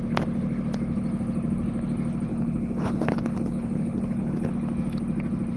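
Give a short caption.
Trailer-mounted generator running steadily with a low hum, with a few faint clicks and knocks scattered through it.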